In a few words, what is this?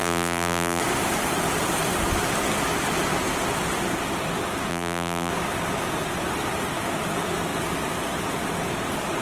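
rain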